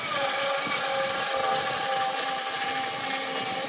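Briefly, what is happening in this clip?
Handheld electric stone cutter with a diamond blade cutting through a granite slab.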